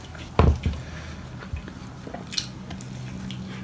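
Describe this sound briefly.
A person biting into and chewing a large grilled French tacos wrap, with soft wet mouth sounds and a few small clicks.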